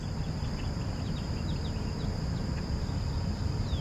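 Outdoor pond-side ambience: a steady high insect trill and a few short, quick chirps over a low, uneven rumble.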